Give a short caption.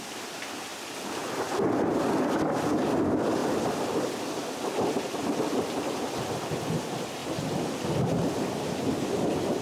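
Steady rain falling on grass and trees during a spring thunderstorm, with rolling thunder.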